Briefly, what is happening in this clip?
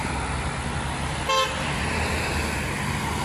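Road traffic passing.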